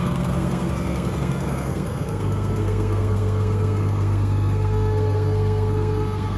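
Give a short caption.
Ford New Holland 8340 tractor's diesel engine running steadily at low revs.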